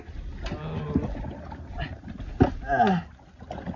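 A man's wordless vocal sounds: a short low hum about a second in, then a groan falling in pitch about three seconds in as he lifts a heavy basin. A couple of sharp knocks in between.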